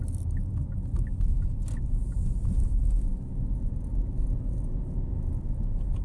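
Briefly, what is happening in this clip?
Car cabin road noise: the steady low rumble of tyres and engine while driving.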